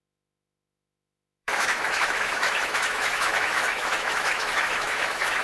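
Theatre audience applauding a dancer's bow: dense, even clapping that cuts in abruptly out of total silence about two seconds in.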